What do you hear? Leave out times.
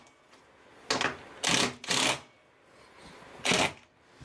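Cordless drill fitted with a nut-driver socket driving screws through a wall-mounted fan bracket.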